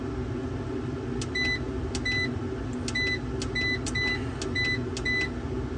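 MPP Solar PIP LV2424 inverter's control panel beeping once for each press of its down button: about eight short, high beeps at irregular intervals over a steady low hum.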